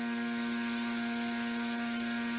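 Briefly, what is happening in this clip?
Brushless drone motor spinning a 3D-printed propeller at full throttle: a steady hum at one unchanging pitch with a hiss of air from the prop. The prop is deliberately unbalanced, so the motor tip wobbles as it runs.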